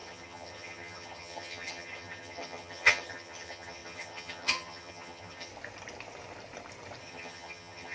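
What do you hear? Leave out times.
Coconut milk simmering in a large aluminium wok, a steady bubbling hiss. Three sharp metal clinks against the pan come later on.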